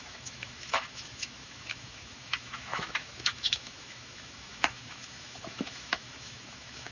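Kittens making faint, irregular little clicks and taps as they move about, over a low steady hum.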